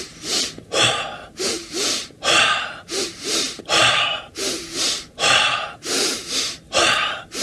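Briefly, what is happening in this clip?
A man's forceful, rapid breathing in a breathwork drill, the "warrior breath".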